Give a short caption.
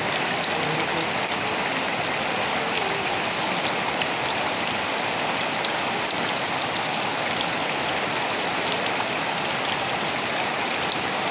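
Steady rain falling, an even hiss with scattered patter of individual drops.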